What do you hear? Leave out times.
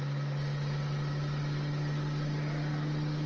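Old Chevy C10 pickup heard from inside its cab while being driven: a loud, steady engine and road drone that holds one even pitch.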